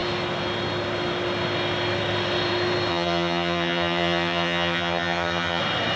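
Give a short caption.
Airbus A300-600 airliner taxiing, its twin turbofan jet engines at low thrust: a steady rushing whine over a low hum.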